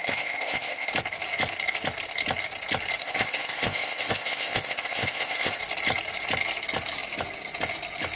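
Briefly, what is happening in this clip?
Fleischmann toy steam engine running on compressed air, clattering at a rapid, even beat as it drives a small tinplate Wilesco carousel.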